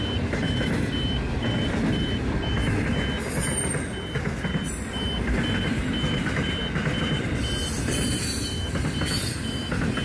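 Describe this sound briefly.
Intermodal freight train of container wagons rolling past: a steady rumble of wheels on the rails with repeated knocks and occasional high-pitched squeals.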